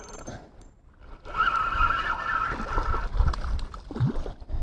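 Spinning reel being cranked to retrieve a lure, its gears whirring for about a second and a half in the middle.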